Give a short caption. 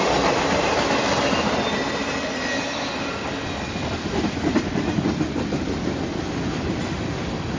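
Circus train rolling past, its cars rumbling and clacking over the rail joints.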